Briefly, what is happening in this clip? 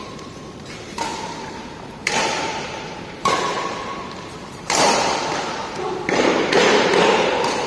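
Badminton rally.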